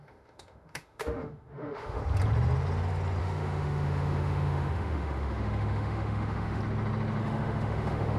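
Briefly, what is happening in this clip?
One of the boat's original 1978 Crusader 454 big-block V8 marine engines starting. After a few clicks.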